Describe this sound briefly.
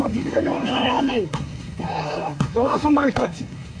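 A volleyball being struck by hand during a rally, about five sharp slaps, with players' drawn-out shouts and calls between the hits.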